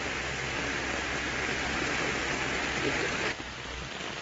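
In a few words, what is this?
rain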